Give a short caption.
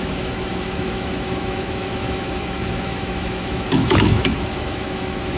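Cereal bar cutting machine running with a steady hum.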